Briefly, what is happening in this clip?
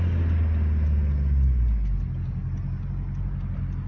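Turbocharged 2.0-litre inline-four of a Hyundai Genesis Coupe heard from inside the cabin.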